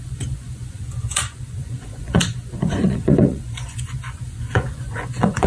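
Scattered light clicks and taps of a plastic Casio FX-880P pocket computer being handled and turned over on a tabletop, with a fuller knock of handling about halfway through.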